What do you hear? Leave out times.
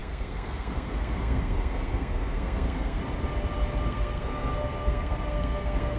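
Metro station noise.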